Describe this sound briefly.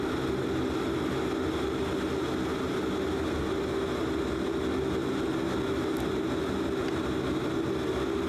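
Steady drone of a De Havilland Canada Dash 8 Q400's Pratt & Whitney PW150A turboprop engines and propellers at low taxi power, heard inside the passenger cabin: a hum of several steady low tones over a hiss.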